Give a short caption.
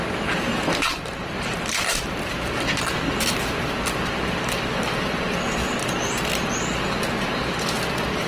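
Packing tape being peeled and picked off a tape-wrapped plastic fish-shipping bag: short crackles and rustles.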